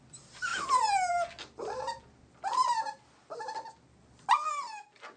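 Muzzled Havanese crying out in protest at having his nails trimmed: about five high, sharp cries, each falling in pitch, the first about half a second in.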